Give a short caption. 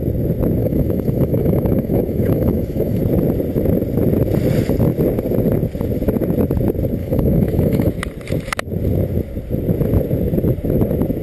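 Heavy wind buffeting on a camera mounted outside a moving Ford F-250 Super Duty pickup, a rough low rumble that keeps dipping and surging, with the truck's drive rumble underneath.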